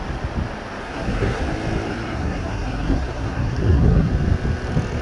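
Wind buffeting the external microphone of a moving Honda CB150R StreetFire motorcycle, with the bike's engine note faintly underneath. The gusts are strongest about three and a half seconds in.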